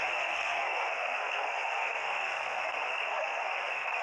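Whitewater rapids rushing as a steady hiss, with water splashing over the helmet camera in the first second.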